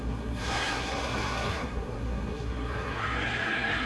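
Braava Jet m6 robot mop at work: a hiss lasting about a second starts about half a second in, typical of its jet spraying cleaning fluid ahead of the pad. Near the end its motors whine, rising and then falling in pitch as it manoeuvres.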